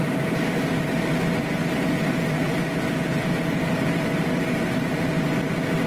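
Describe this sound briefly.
Helicopter in flight heard from inside the cabin: a steady, loud engine and rotor noise with a few constant whining tones, unchanging throughout.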